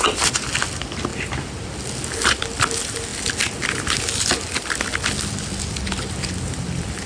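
Soft rainbow clay and fluffy slime being squeezed and stretched by hand, giving faint scattered crackles and small pops.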